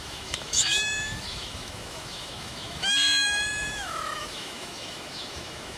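Small black kitten meowing twice: a short meow about half a second in, then a longer, louder meow about two and a half seconds in that drops in pitch at its end.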